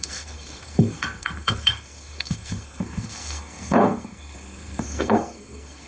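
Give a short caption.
Parts of a cast-iron charcoal iron being handled on a workbench: a string of irregular knocks and light metallic clinks as the heavy body and its handle are set down and tipped over, some with a brief ring.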